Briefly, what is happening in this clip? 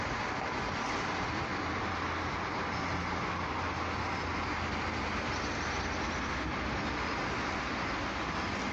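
Rotopress rotating-drum rear-loader garbage truck running while bulky waste is loaded, a steady low machine hum under occasional sharp knocks.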